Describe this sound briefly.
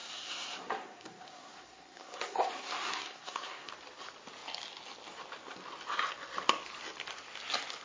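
Clear plastic packaging crinkling and rustling irregularly as it is handled and pulled open, with occasional light knocks.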